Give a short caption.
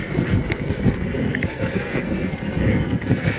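Electric mountain bike riding over rough ground: a low rumble of tyre and frame noise, with frequent small knocks and clicks.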